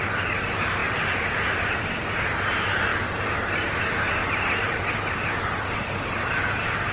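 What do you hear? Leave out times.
A steady, dense chorus of animal calls, a busy chatter that never stops.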